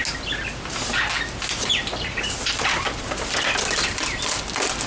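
Paper rustling as the thick, collaged pages of a large spiral-bound journal are handled and turned: a string of short, crisp swishes and flaps.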